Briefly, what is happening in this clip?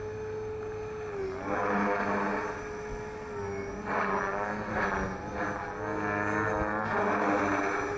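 T-Rex 450 Pro electric RC helicopter flying.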